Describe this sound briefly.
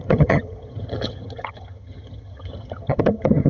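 Muffled underwater knocks and clicks picked up by a submerged camera in a rocky stream, as a hand and stones move on the streambed.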